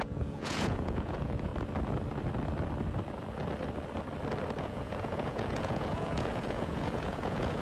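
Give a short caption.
Honda Metro scooter's big-bore 81 cc four-stroke engine pulling at full throttle from a standing start.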